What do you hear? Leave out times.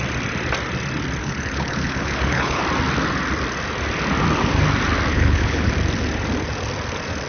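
Bicycle rolling along a paved path, heard through a handlebar-mounted camera, with tyre and wind noise and its frame and basket rattling.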